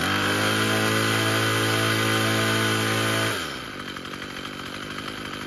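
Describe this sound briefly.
Troy-Bilt TB22EC two-stroke string trimmer being pull-started: several quick pulls on the recoil starter in two rounds.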